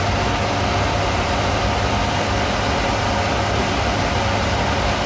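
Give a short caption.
Steady machine hum and fan hiss of an automatic instant-ramen cooker's induction hob, with a faint steady tone over it.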